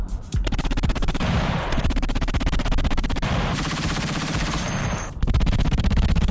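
Machine gun in rapid automatic fire. A few single shots come first, then about half a second in it breaks into long, continuous bursts. The fire eases for two stretches and comes back at full loudness near the end.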